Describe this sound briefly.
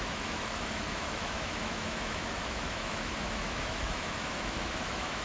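Water cascading over the tiers of a rock-garden waterfall and splashing into a pond: a steady, even rush of falling water.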